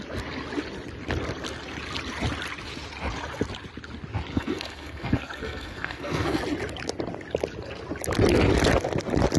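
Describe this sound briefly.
Shallow seawater sloshing and swishing in irregular surges as someone wades through it.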